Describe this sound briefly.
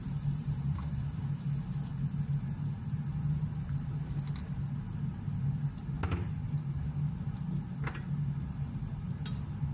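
Blue crabs, squash and chilies simmering in coconut milk in a wok on the stove, bubbling over a steady low hum, with a few light clicks.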